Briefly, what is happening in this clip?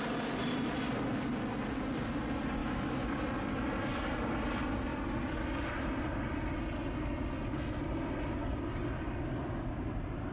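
Jet airliner passing close.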